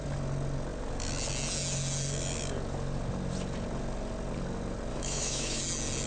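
Boat's outboard motor running steadily at trolling speed, a low even drone, with two bursts of hiss lasting a second or so, about a second in and again near the end.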